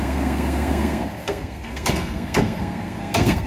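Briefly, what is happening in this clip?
Mack LR garbage truck's diesel engine revving up and down in repeated surges to drive the hydraulics, as the Curotto Can's arm lifts green-waste carts, tips them into the can and sets them back down. Sharp bangs and clatter come from the plastic carts and the lift mechanism.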